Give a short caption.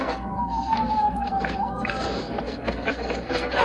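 Police car siren in wail mode.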